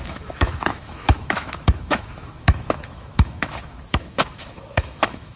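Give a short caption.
A small soccer ball being juggled on the feet.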